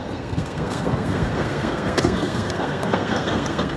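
Footsteps in flip-flops on dusty, gritty ground, a few soft scuffs about a second apart, over a steady low rumbling noise.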